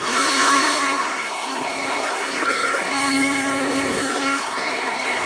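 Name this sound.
heat gun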